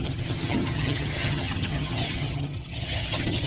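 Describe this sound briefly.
Steady low hum under irregular rustling and scraping from handling and footsteps in dry leaves, with a few short knocks.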